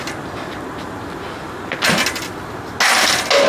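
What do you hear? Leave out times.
A pneumatic wrench on an air hose, run in several short bursts in two groups.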